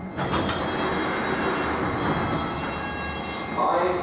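Interior of a London Underground S7 stock carriage at a station stop: the train's equipment gives a steady low hum, with a few clicks about half a second in. The passenger doors slide open near the end.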